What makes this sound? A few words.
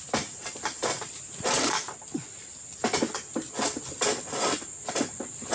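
harvesting sickle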